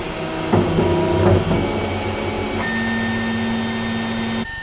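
JGAurora A7 3D printer's Z-axis stepper motors whining as they move the build plate during its hardware auto-leveling routine. The steady tones shift pitch a couple of times as the moves change.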